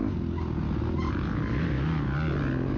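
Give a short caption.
A 250 cc dirt bike engine under racing load, its pitch climbing and dropping again and again as the throttle is opened and closed.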